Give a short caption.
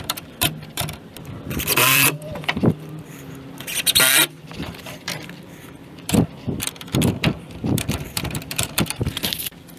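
A wooden fence gate being worked open and shut: irregular clacks and knocks from its metal latch and frame, with footsteps on gravel and tools jangling.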